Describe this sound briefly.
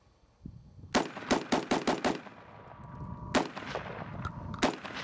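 Century Arms R1A1 Sporter, an FN FAL-pattern .308 semi-automatic rifle, firing Venezuelan surplus ammunition: ten shots.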